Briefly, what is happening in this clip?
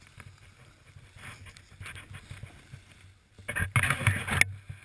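Snowboard sliding and scraping over snow, coming in irregular loud surges over a low rumble.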